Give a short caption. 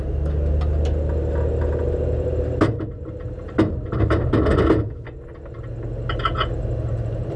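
Race car engine idling while the car sits stopped, heard from inside the cabin.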